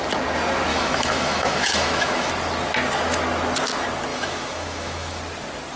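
Sharp plastic clicks from the white plastic housing of a Ubiquiti NanoStation Loco M2 as its bottom cover is unclipped and slid off, about six separate clicks in the first four seconds, over a faint low hum.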